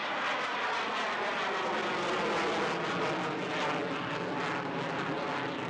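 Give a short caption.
F/A-18 Super Hornet's twin jet engines running in a slow, gear-down pass, a loud, steady jet noise that sweeps and phases up and down in pitch as the aircraft goes by overhead.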